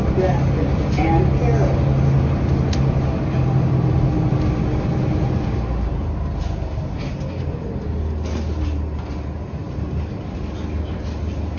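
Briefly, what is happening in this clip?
Inside a city transit bus under way: a steady engine and drivetrain drone with a whine that rises and falls in pitch as the bus speeds up and slows.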